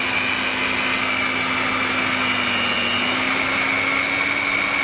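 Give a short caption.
Water-fed wet angle grinder with a 50-grit diamond pad grinding agate.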